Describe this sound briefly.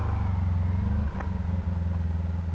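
Motorcycle engine idling with a steady low drone.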